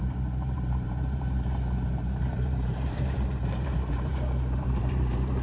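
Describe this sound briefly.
Crawler bulldozer's diesel engine running steadily while it pushes soil.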